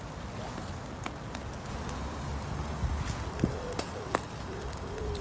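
A dove cooing, a few short low notes in the second half, over a steady low rumble with a few faint clicks.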